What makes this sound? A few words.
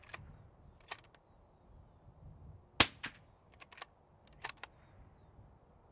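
rifle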